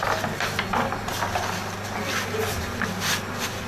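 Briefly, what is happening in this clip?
Paper sheets of handwritten notes being turned and handled: faint rustles and small taps over a low steady hum.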